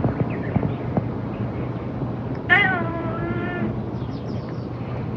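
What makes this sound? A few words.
cat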